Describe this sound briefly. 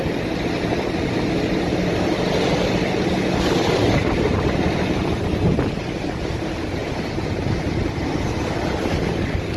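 Car driving on a wet, slushy road, heard from inside the cabin.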